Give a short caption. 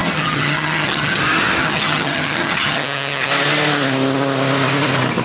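Rally car engines at full throttle, the pitch climbing and dropping again and again through gear changes as the cars pass at speed.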